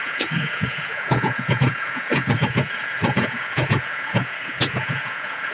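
Drill press running with steady motor noise, its bit cutting into a wooden box in many short, irregular bursts as the wood is pressed against it.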